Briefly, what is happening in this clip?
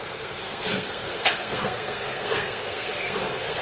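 LMS Jubilee class three-cylinder 4-6-0 steam locomotive 45699 'Galatea' pulling away slowly with its train: steam hissing, and the sound growing louder as it draws past.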